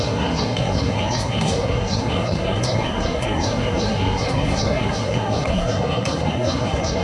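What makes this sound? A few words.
bird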